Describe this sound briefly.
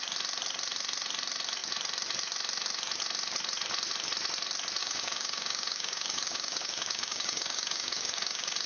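Classic Army M132 Microgun, an HPA-powered airsoft minigun, firing long continuous bursts as its barrel cluster spins: a fast, dense rattle of shots.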